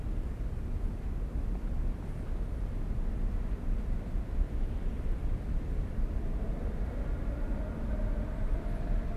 Beyoğlu, Turkey - Antrepo. Walk to roof
Climb up a metal staircase to the roof of this harbour warehouse. Sounds of mosques, seagulls, ships.
recorded binaurally - DPA mics, DAT tape.
Marmara Bölgesi, Türkiye, 9 May 2007